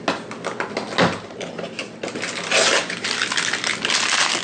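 Cardboard compartment lid of a toy box opened with a couple of sharp knocks in the first second or so, then a plastic wrapper handled and crinkling for the rest of the time.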